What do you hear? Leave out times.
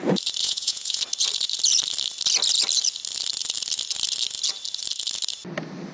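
A wrench turning a long bolt out of a cramped spot on a truck's dash.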